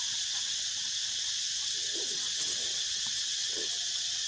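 Macaques giving short coo-like calls that rise and fall in pitch, a cluster about two seconds in and another near the end, over a steady high-pitched drone of forest insects.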